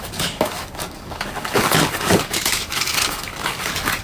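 Cardboard packaging and paper being handled as a toy is unpacked: faint, scattered rustles with a few light knocks of the cardboard insert.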